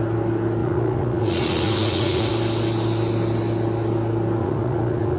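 A woman taking a slow, deep yoga breath: one long airy hiss of breath lasting about three seconds, starting about a second in, over a steady low hum.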